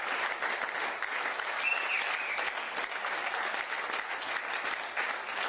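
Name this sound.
applause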